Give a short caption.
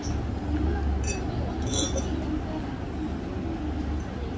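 Metal forks clinking against a stainless steel bowl as noodles are picked out: a few light clinks.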